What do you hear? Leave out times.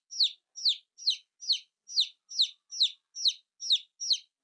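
Baby chicks peeping.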